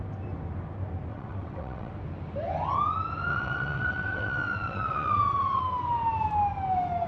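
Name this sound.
siren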